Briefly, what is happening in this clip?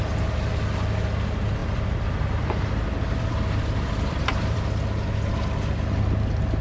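Sailing yacht's engine running steadily under way while motoring, a continuous low drone.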